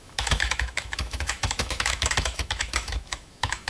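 Computer keyboard being typed on: a quick, uneven run of key clicks that starts about half a second in, with a brief pause shortly before the end.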